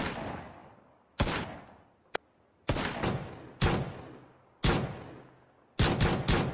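Pistol gunshots, each with a long echoing tail. Single shots come about a second apart, then a quick burst of about five near the end.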